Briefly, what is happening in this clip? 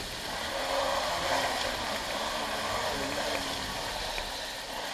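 Kawasaki X2 stand-up jet ski's two-stroke engine running under throttle, with the rush of water and spray against the hull.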